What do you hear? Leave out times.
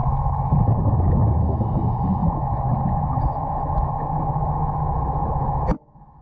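Underwater sound picked up through a camera housing: a steady mechanical hum with surges of low rumble. Several abrupt cuts break it.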